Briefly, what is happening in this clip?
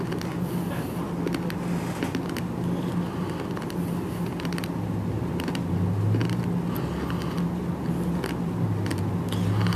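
A person chewing decades-old bubble gum close to the microphone: irregular mouth clicks and smacks, with a steady low hum underneath.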